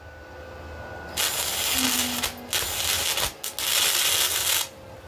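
Wire-feed welder arc crackling steadily as a bridge weld is run across a gap in a car exhaust pipe. It strikes about a second in, breaks off briefly twice, and stops near the end.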